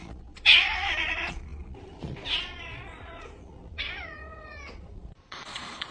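A domestic cat meowing four times, about a second apart; the second meow is the loudest and longest, and the last falls in pitch.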